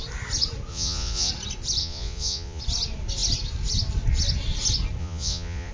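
A small bird chirping over and over, short high chirps about twice a second, over a steady low outdoor rumble.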